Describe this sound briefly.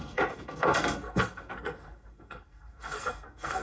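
A series of sharp knocks and clatters as a table lamp is handled and set down on a cube shelf unit.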